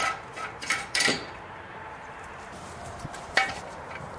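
Steel jack stand being set under a car and its ratchet post raised by hand, giving a few sharp, irregularly spaced metal clanks and clicks.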